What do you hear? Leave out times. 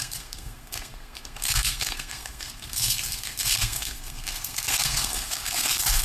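Foil trading-card pack crinkling in the hands as its wrapper is torn open, in an irregular run of sharp crackles.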